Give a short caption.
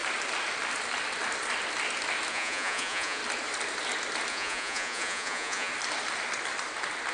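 Audience applauding steadily and without a break.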